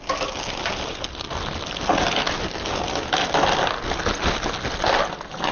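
Plastic bag of cardboard jigsaw pieces crinkling irregularly as it is handled, with louder crackles. Near the end the pieces spill out of the bag into the box.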